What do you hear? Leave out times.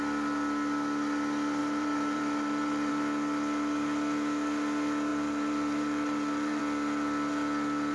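Small outboard motor running steadily at cruising speed, driving a small boat across the water; its pitch holds constant throughout.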